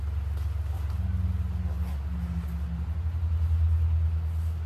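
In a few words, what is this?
engine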